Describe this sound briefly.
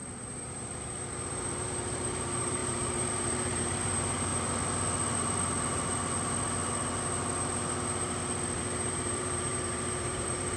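MTU 12V4000 V12 diesel engine of a Katolight 1600 kW generator set running steadily, with a steady high-pitched whine over the engine sound.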